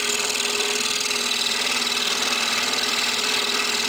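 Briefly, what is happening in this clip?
Excalibur scroll saw running at a steady speed, its blade cutting slowly through hard maple: a constant hum with an even hiss from the cut.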